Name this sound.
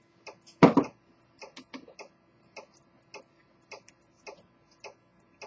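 clock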